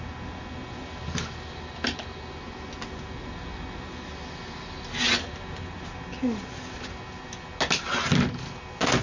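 Rotary cutter and acrylic quilting ruler handled on a cutting mat while trimming fabric border strips to length: a few light clicks, a short swish of the blade slicing the layered fabric about halfway through, then a cluster of louder clacks near the end as the cutter and ruler are set down and moved.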